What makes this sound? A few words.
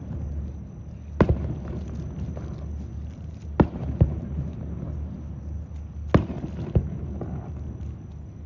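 fireworks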